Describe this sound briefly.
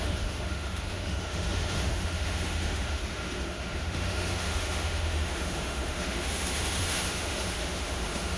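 Inside a moving London bus on a rain-wet road: a steady low rumble of engine and road noise under an even hiss, with a faint steady whine and a few light rattles.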